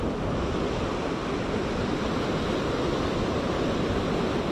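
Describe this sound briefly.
Sea surf breaking and washing over rocks along a rocky shore, a steady rushing hiss with some wind on the microphone.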